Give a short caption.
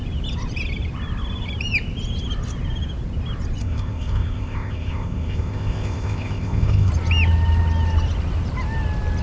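Coastal salt-marsh birds calling over a low steady rumble.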